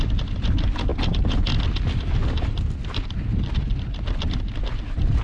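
Wind buffeting the microphone, with irregular crunching steps on stony desert ground.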